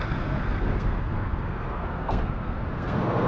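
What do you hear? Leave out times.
Steady road and engine noise inside a moving van's cab, a low rumble.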